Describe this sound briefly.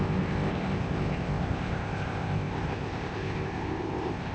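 Go-kart running continuously, its engine pitch rising and falling as it speeds up and slows down.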